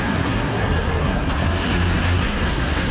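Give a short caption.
Steady rain hiss with traffic on a wet city street.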